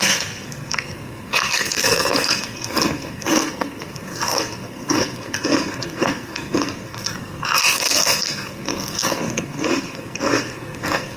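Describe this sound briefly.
Crunching bites into a large, thin, crisp cracker, with chewing in between.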